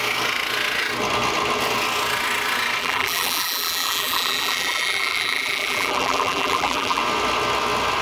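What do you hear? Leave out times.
Bench disc sander running while a steel piece is pressed against its abrasive disc, its pitch shifting as the work is loaded on and eased off.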